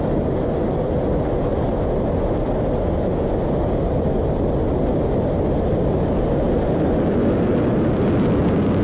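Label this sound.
rocket engine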